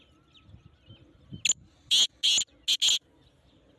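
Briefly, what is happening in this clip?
Black francolin calling loudly in short phrases of quick notes.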